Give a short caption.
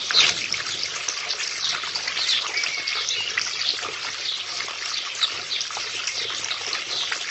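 Small garden water feature trickling and splashing steadily into a stone pool, a continuous patter of little splashes. It is heard through a Ring security camera's microphone.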